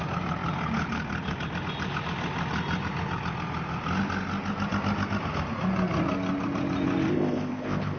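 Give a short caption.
JCB backhoe loader's diesel engine running steadily under working load, its pitch rising and falling as the loader is worked, with a few short steady tones mixed in.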